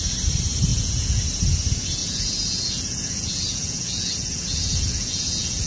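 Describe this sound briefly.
Steady high-pitched chorus of insects chirring.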